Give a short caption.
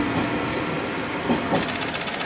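Sanriku Railway 36-100 series single-car diesel railcar running through the station without stopping.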